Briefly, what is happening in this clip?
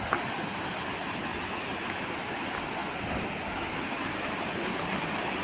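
Steady rushing of a small waterfall pouring into a rock pool.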